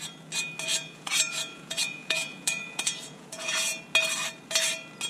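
A metal utensil clanking repeatedly against a metal canteen cup while food is stirred in it, about two to three sharp clinks a second, each leaving the cup briefly ringing.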